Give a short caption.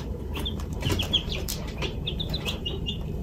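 Young chickens peeping: short high peeps in runs of three or four, repeated several times, with sharp taps of beaks pecking at food on plates and the table.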